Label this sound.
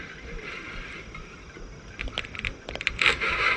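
fishing reel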